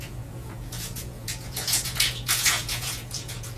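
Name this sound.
pack wrapper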